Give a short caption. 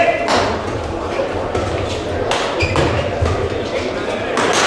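Badminton rackets striking a shuttlecock again and again in a rally, each hit a short sharp crack echoing in a large sports hall.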